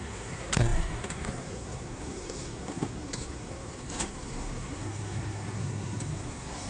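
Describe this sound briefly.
Someone getting into the cab of a 2003 Ford Sport Trac pickup.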